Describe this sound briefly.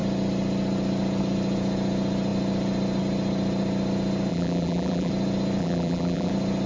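Siemens Siwamat XS 1060 front-loading washing machine running through a boil-wash programme with a steady, unchanging hum and whine.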